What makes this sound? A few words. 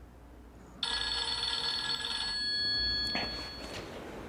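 mobile phone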